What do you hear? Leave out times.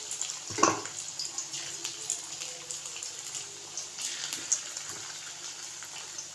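Batter-coated chicken pieces deep-frying in hot oil in a steel kadhai: a steady crackling sizzle, with a few sharp metal knocks against the pan.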